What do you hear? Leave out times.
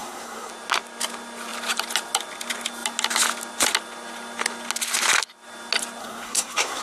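Scattered clicks, taps and knocks with several short scraping or rustling bursts, over a steady low hum.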